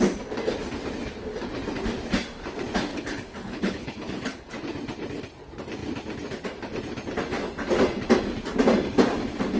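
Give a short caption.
Indian Railways passenger train running at speed, heard from inside the coach: a steady rumble with repeated clicks of the wheels over the rail joints.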